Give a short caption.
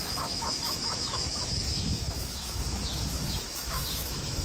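Leaves and branches of a wild plum tree rustling as the fruit is picked by hand, with scattered light clicks and snaps, over outdoor ambience with small birds chirping.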